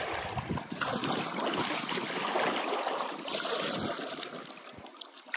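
Water splashing and trickling from paddle strokes as an inflatable kayak moves through calm water, easing off over the last couple of seconds as the boat coasts in.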